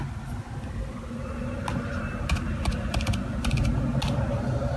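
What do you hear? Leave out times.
Typing on a laptop keyboard.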